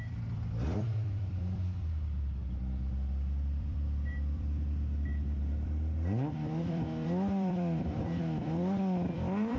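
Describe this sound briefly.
Ford Escort Mk1 RS2000 race car engine.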